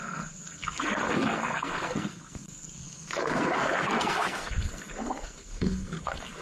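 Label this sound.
water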